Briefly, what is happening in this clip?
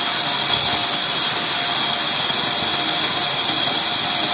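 Large vertical band saw running steadily: an even mechanical hum with a constant high hiss.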